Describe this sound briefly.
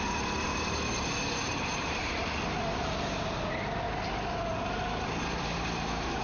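Go-kart running at speed on a track.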